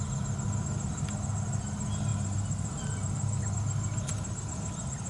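Steady, high-pitched trilling of an insect chorus, with a faint low rumble underneath.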